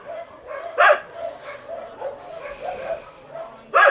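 Shelter dogs barking: two loud barks about a second apart, over fainter, continuous barking from other dogs.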